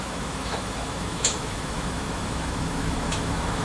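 A handful of short, sharp clicks over a quiet background, the loudest about one and a half seconds in: small metal parts being handled on a stopped Lister D engine.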